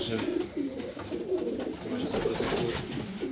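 Several racing pigeons cooing together in a loft, their low warbling calls overlapping continuously, with a few light clicks among them.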